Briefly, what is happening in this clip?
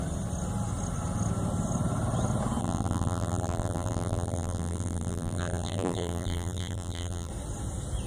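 Outdoor background noise, a low steady rumble.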